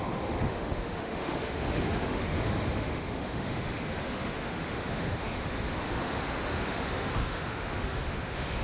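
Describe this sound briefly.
Ocean surf washing and breaking over shoreline rocks, a steady churning wash with wind noise on the microphone.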